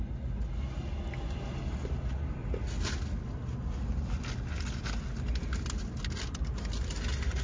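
Steady low rumble inside a car cabin, with scattered small clicks and crackles of food being handled and eaten, growing busier from about two and a half seconds in.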